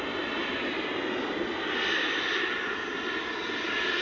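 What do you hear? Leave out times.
Jet aircraft passing overhead.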